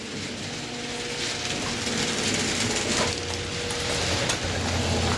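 Motorized garage door running, a steady mechanical hum and rattle whose low rumble grows louder through the second half, then cuts off suddenly at the end.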